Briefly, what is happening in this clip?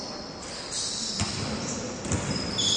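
Basketball bouncing on an indoor court, a few sharp thuds ringing in a large hall.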